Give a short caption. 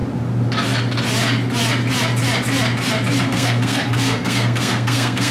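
Hand trigger spray bottle misting a window pane.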